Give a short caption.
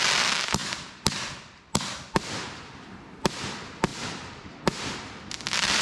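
Pyro King Major Riot 500-gram cake firing its 1.5-inch ball shells.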